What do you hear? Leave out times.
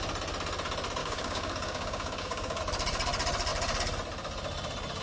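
Swaraj 744 FE tractor's three-cylinder diesel engine running hard with a rapid, even knocking beat as the tractor pulls through wet ground.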